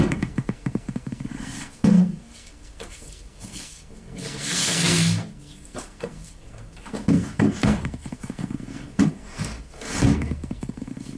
mesa golpe / hit table
knock, wood